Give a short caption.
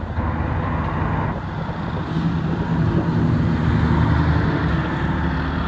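A motor vehicle's engine running nearby over a low rumble.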